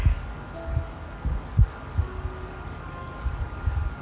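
Low, soft thumps at irregular intervals, the sharpest a little under two seconds in, over a faint steady hum.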